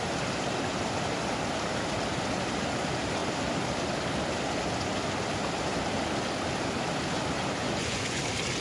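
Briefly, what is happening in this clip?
A fast, shallow mountain river rushing over rocks: a steady, unbroken rush of water.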